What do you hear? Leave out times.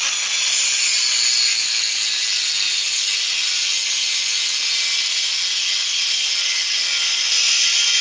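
Angle grinder with a cutoff wheel cutting through a stainless steel bicycle kickstand: a loud, steady, high-pitched grinding hiss.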